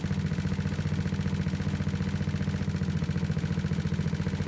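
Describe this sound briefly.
Single-cylinder four-stroke GY6 scooter engine, bored out with a 61 mm big-bore kit, running steadily at a warm idle.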